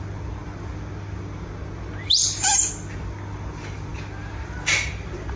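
A young monkey giving a loud, high-pitched squealing call that rises steeply and is held for about half a second, followed a couple of seconds later by one shorter, fainter squeak.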